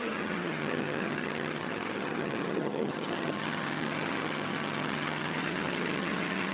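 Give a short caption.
Mountfield Emperor lawnmower's Briggs & Stratton petrol engine running.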